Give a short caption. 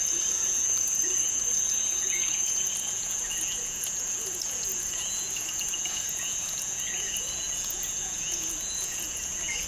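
Chirping insects: a steady high-pitched trill with short chirps repeating over it throughout.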